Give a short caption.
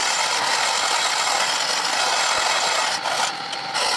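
Hand gouge cutting a spinning wood blank on a wood lathe: a continuous hissing scrape of wood being shaved away, broken by short breaks where the tool lifts off.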